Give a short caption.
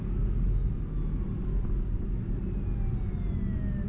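Steady rush of road traffic and wind on a handlebar-level camera during a ride along a busy street, with motorcycles and cars running alongside.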